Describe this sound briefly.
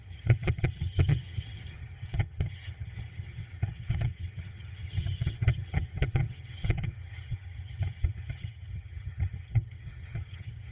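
Skis sliding and scraping over groomed, packed snow during a downhill run, with a steady hiss and many irregular low thumps and knocks as the skis ride over the surface.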